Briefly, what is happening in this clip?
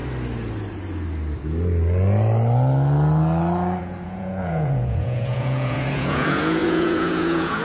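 Cars accelerating away one after another past the camera, each engine note climbing through the gears and dropping at the shifts, with louder passes that rise and fall in pitch as the cars go by.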